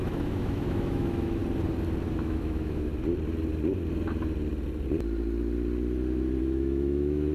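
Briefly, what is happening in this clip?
Kawasaki Z900's inline-four engine heard from the rider's seat, accelerating through the gears. The pitch climbs and drops at each gear change.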